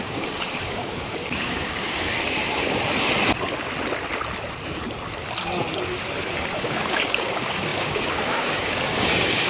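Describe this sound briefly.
Small ocean waves washing into a narrow rocky inlet, swirling over rocks and sand and draining back.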